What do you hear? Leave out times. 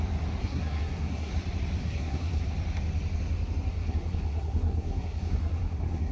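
Ford Aerostar's 4.0-litre V6 idling steadily.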